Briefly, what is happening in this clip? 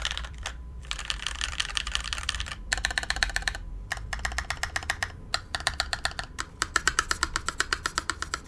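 Typing on an AEboards Kangaroo mechanical keyboard with lubed Blaecks switches, a thick aluminium plate in top mount and GMK keycaps: steady runs of key clacks broken by a few short pauses.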